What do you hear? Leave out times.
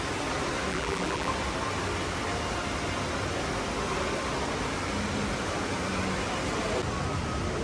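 Steady, even hiss of a large indoor shopping mall's background noise, with no single clear source standing out.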